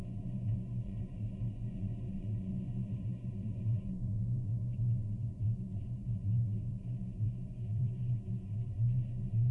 Molėtai, Lithuania, a lamp pole
Matallic lamp pole not so far from a fountain. Geophone recording.